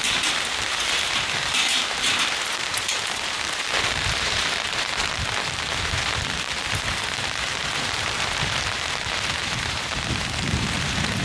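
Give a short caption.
Steady heavy rain, an even hiss and patter.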